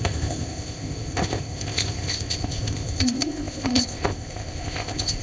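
Scattered light clinks and clicks, denser in the middle, over a steady low hum.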